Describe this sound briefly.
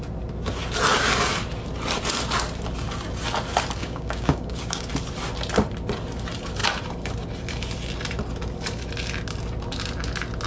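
A cardboard vinyl-record mailer being opened with scissors: packing tape slit and peeled off and plastic wrapping handled, in irregular rustling and ripping bursts with scattered snips and clicks.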